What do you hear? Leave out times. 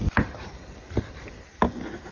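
A kitchen knife chopping vegetables on a wooden cutting board: about seven separate sharp knocks, irregularly spaced.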